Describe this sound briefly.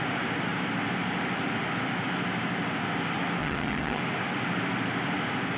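Rotary drum compost sieve (trommel) running on test, a steady mechanical drone of its drive and turning mesh drum.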